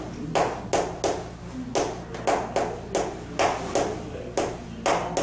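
Chalk tapping and scraping on a chalkboard while someone writes Korean characters: a run of about fourteen sharp, uneven taps, roughly two a second, one for each stroke.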